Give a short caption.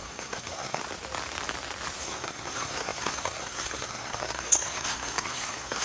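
Light rain pattering steadily on the nylon tent.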